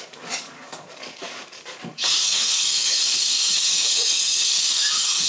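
Gas rushing from a balloon inflator nozzle into a balloon: a loud steady hiss that starts suddenly about two seconds in. Before it, light handling clicks and rustling.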